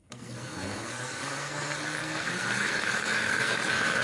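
Countertop blender switched on a moment in: its motor spins up with a climbing whine and grows louder, then runs steadily, beating eggs, vanilla and sugar.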